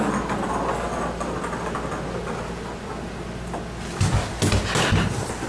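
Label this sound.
hand slaps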